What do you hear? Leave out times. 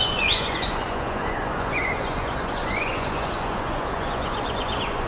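Small birds singing in short, high trills and chirps over a steady background hiss.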